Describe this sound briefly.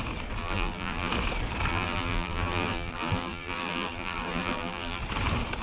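Mountain bike riding fast down a dirt flow trail: tyres rolling over the ground and wind buffeting the helmet-camera microphone, with frequent clicks and knocks from the bike over bumps and the rear hub's freewheel buzzing while coasting.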